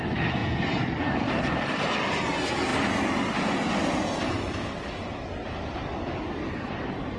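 Jet engines of a Malindo Air Boeing 737 on final approach, passing low with a loud continuous roar that eases a little about five seconds in as the airliner nears touchdown.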